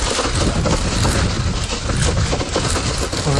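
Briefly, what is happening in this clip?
A rented city bicycle rattling and clattering over a rough dirt-and-grass track, with the wire front basket and frame shaking on every bump and the tyres crunching on the ground.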